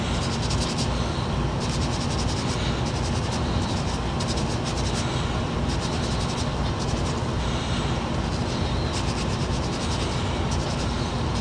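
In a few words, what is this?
scrub pad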